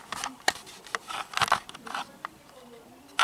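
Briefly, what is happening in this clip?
Scratchy rustling and clicks as a plush toy dog's fabric brushes and rubs against the camera microphone while it is handled. The noise comes in two spells.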